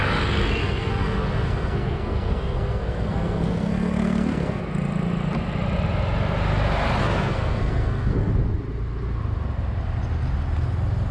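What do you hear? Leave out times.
Motorcycle riding along a road: a steady low rumble of engine and wind on the microphone.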